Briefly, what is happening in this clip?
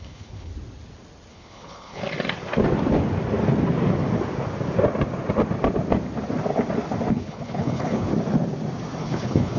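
Thunderstorm.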